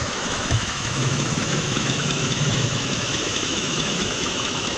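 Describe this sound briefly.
Ride-on live-steam miniature locomotive running with passengers aboard: a steady hiss of steam over the rumble of wheels on the track.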